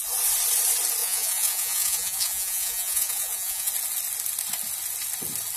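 Hot oil sizzling as a vada of urad dal batter and amaranth leaves is slid in to deep-fry. The sizzle starts abruptly, then runs on steadily, easing a little.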